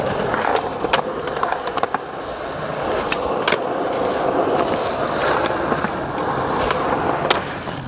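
Skateboard wheels rolling steadily over rough, cracked concrete and asphalt, with a few sharp clacks along the way. The rolling gets a little quieter near the end.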